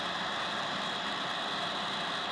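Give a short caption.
Gas brazing torch burning with a steady loud rushing flame as it heats the copper joint of a refrigerator's filter-drier for brazing, with a low pulsing flutter underneath at times.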